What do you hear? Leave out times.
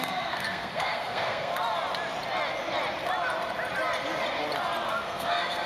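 Basketball dribbled on a hardwood court, with many short squeaks of sneakers on the floor over steady crowd chatter in a large arena.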